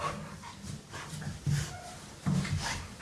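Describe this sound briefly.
A dog panting and fidgeting while it is handled on the floor.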